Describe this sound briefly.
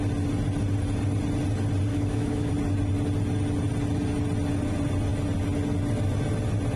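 Komatsu HD465-7R rigid dump truck's diesel engine running steadily as the truck drives, heard from inside the cab: a constant low drone with a steady hum.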